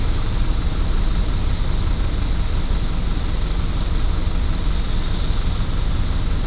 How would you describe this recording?
the square of the station, High-speed train passing through, Footsteps